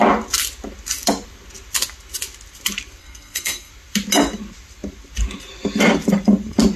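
Chef's knife slicing garlic cloves held in the hand, with small irregular clicks and taps as the blade cuts and the slices and skins drop into a ceramic baking dish.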